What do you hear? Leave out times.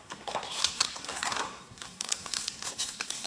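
Plastic packaging crinkling and clicking irregularly as it is handled.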